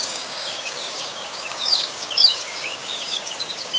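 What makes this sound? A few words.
birds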